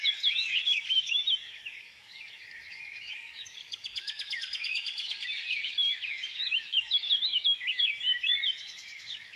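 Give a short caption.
A dense chorus of many small birds chirping and twittering without a break.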